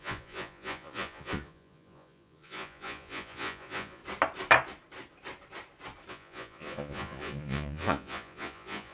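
Hands working a metal microphone body against a wooden desk: rapid, regular rubbing and scraping strokes, about four or five a second, pausing briefly about one and a half seconds in, with a sharper knock near the middle.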